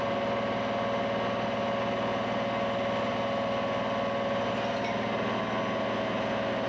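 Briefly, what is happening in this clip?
Pacific-Tek PV-350 truck-mounted vacuum excavator running steadily, its engine and vacuum blower giving a loud, even hum with several held tones as the suction hose draws soil out of a cored hole.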